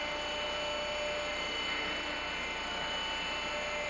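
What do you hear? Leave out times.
Hydraulic telescopic dock leveler running: a steady hum with a faint whine from its hydraulic pump as the telescopic lip extends and lowers.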